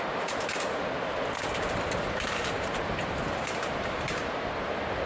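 Steady rushing outdoor noise, with about half a dozen sharp clicks at irregular intervals, the loudest about one and a half seconds in.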